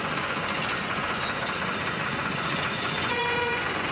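Steady road and vehicle noise, with one short vehicle horn toot a little over three seconds in.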